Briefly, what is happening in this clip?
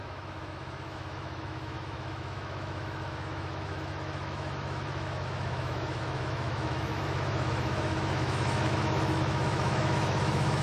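Union Pacific EMD diesel locomotives (two SD70Ms and an SD60, two-stroke V16 engines) working upgrade as they approach and pass.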